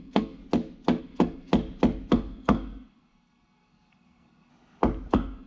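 A mallet tapping a piston down through a ring compressor into a cylinder liner of a John Deere 6.8-litre PowerTech diesel. About three sharp knocks a second, each with a short ring, stop about three seconds in and start again about two seconds later.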